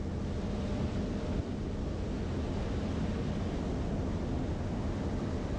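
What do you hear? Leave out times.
A bass boat's outboard motor idles low.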